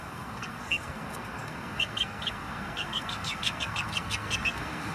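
Sapphire Gem pullets (young hens) chirping and peeping: short, high notes that begin about two seconds in and come in a quick run of several a second near the end, over a steady low hum.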